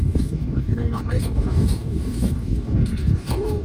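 Steady low wind rumble on the microphone, with people's voices in the background.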